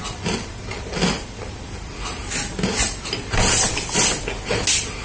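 Cookie being chewed with the mouth closed: scattered soft crunches and mouth clicks, with a louder run of crunches a little past halfway.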